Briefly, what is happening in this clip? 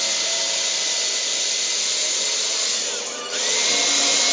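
Handheld angle grinder running steadily as its disc grinds down weld built up on a truck differential pinion's spiral gear tooth, reshaping the rebuilt tooth; a high motor whine wavers slightly in pitch as the disc bears on the metal.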